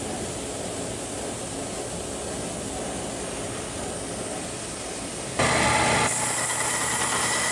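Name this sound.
machine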